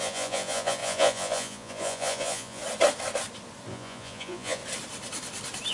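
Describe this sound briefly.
Toothbrush bristles scrubbing the body of an old film camera in bouts of quick, rapid strokes, with brief pauses between bouts.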